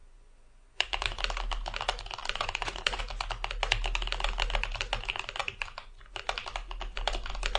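A modded Drop Tokyo60 mechanical keyboard being typed on quickly, with Holy Panda X switches, DCX keycaps, switch pads, case foam and tape mod. A dense run of keystrokes starts about a second in, with a brief pause about two-thirds through.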